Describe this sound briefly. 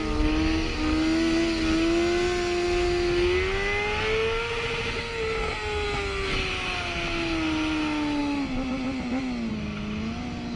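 Motorcycle engine held at fairly steady revs while the bike is ridden on its back wheel.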